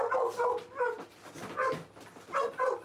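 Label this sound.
dog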